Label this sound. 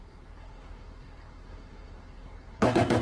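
machine gun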